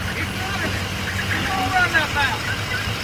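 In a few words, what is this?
distant voice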